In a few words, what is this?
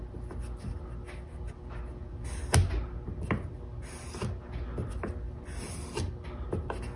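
sandpaper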